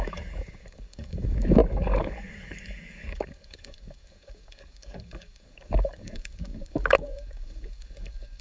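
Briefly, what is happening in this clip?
Water bubbling and rushing around a diver underwater, heard through the camera's housing, in irregular bursts with a deep rumble.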